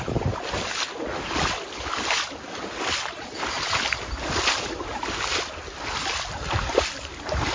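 Footsteps wading through floodwater, a slosh with each stride, roughly one every second.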